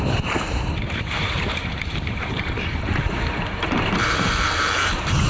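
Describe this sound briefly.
Wind buffeting the microphone over water slapping and splashing around a kayak.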